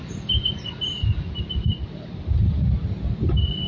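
A thin, high, steady insect trill that starts and stops a few times, over low rumbling bumps of wind and handling on a hand-held phone microphone.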